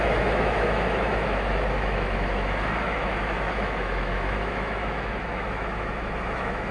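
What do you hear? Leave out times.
Jeep Cherokee driving slowly over a dirt and rock trail: engine running with the rumble and crunch of tyres on the trail surface.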